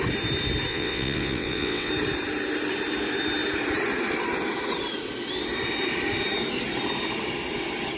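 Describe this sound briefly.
Electric ducted fan of an FMS 80 mm Dassault Rafale RC jet starting up and running with a steady, high whine.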